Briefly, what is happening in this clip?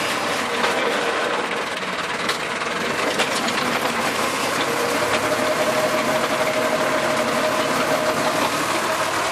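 Tractor engine running steadily while powering a rear rotary tiller that churns through weeds and soil, its pitch wavering slightly.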